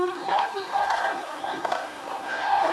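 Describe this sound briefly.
A flock of common cranes calling in flight overhead.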